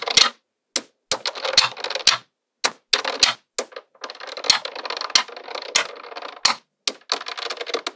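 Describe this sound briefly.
Small magnetic metal balls clicking and snapping together as strands are laid and pressed into a flat sheet. Single sharp clicks alternate with longer stretches of fast clattering as whole rows shift and rattle against each other.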